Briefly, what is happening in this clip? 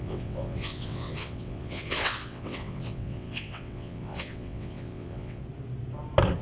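Small handling sounds of a plastic water bottle being picked up and drunk from: scattered clicks and crinkles, a knock.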